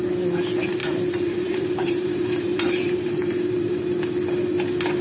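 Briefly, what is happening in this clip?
Mushrooms and garlic sizzling in a frying pan on a gas stove as they are stirred, the utensil scraping and clicking against the pan every so often. A steady low hum runs underneath.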